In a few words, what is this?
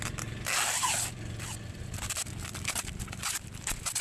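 plastic wrapping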